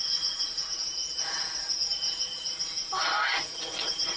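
Steady high chirring of insects in a forest ambience, with a short burst of noise a little past three seconds in and a sharp click at about four seconds.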